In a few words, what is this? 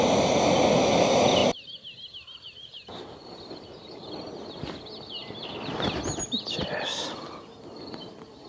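birds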